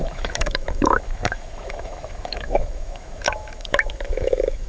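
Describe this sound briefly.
Water heard through a submerged camera in shallow water.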